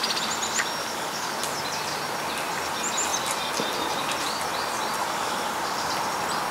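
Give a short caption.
Small birds chirping and trilling now and then, faint over a steady hiss.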